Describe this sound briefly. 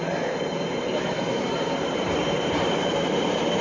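Subway train pulling out: the whine of its electric traction motors climbs steadily in pitch as it gathers speed, over the rumble of the wheels on the rails.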